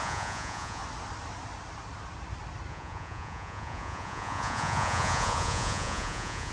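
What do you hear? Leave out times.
Road traffic passing.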